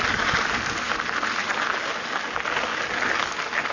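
Mountain bike rolling along a dirt trail: a steady, dense crackle of tyre noise on the loose surface.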